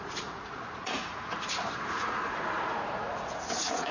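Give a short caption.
Plastic push-pin fasteners being prised out of a car's underbody cover with a trim tool.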